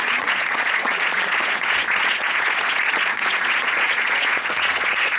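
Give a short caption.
An audience applauding: steady, dense clapping from many hands that holds at an even level throughout.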